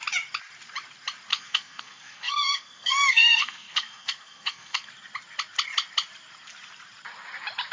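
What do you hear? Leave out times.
Common moorhen calls from a lure recording: clusters of short, sharp call notes repeated at irregular intervals over a steady hiss.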